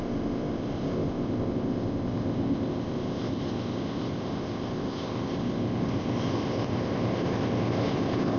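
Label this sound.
diesel locomotive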